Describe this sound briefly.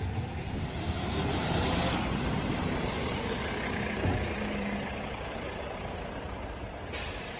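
Rear-loader garbage truck working: its engine and hydraulic bin lifter run with a steady hum while a wheelie bin is lifted and tipped into the hopper, with a few sharp knocks of bins against the lifter.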